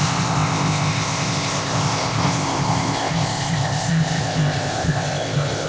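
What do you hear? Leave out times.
IHC 1455 XL tractor's six-cylinder diesel running flat out at a steady pitch as it hauls a tractor-pulling sled. A high whistle wavers above the engine.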